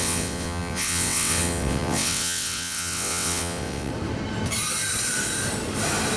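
CSX double-stack intermodal freight train passing close by: steel wheels rolling, rumbling and hissing on the rails, loud and steady. The high hiss swells and fades every second or two as the well cars go by.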